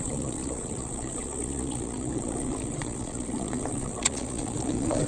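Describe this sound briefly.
A small stream trickling and babbling steadily.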